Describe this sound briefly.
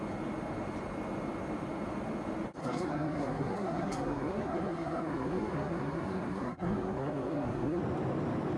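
Steady cabin noise of a Boeing 787-8 Dreamliner in cruise: a constant rush of airflow and engine drone.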